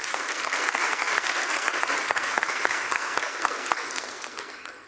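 Audience and people on stage applauding: dense clapping that starts at once, holds steady, then dies away near the end.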